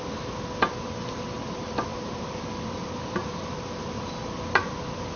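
Several faint, light clicks, a little over a second apart, as a pencil is nudged into balance across another pencil on paper, over a faint steady hum.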